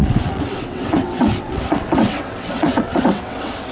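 Hand scraping and rubbing strokes on a weathered wooden shutter, short and irregular, starting about a second in. The wood is so sun-damaged that chunks come away.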